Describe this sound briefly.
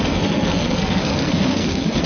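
Electric multiple-unit passenger train approaching out of a tunnel and running fast past the platform.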